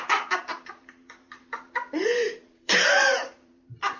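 A person coughing: rapid breathy pulses that trail off, then two short loud coughs about a second apart, the second louder. A faint steady hum runs underneath.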